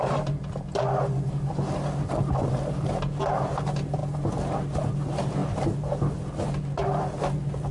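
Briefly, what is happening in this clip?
Hands kneading a ground-meat mixture in a metal bowl: irregular soft squelches and slaps, with occasional knocks against the bowl, over a steady low hum.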